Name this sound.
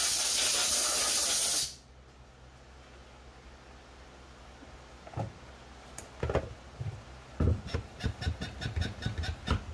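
air blow gun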